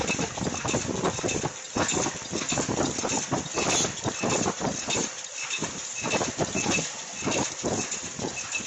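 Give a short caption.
High-speed paper cup forming machine running, its cams, turrets and moulds making a rapid, continuous mechanical clatter.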